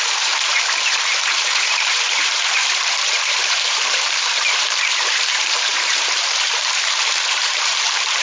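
Shower spray falling steadily onto the water of a plastic kiddie pool, a constant hiss of drops splashing on the surface.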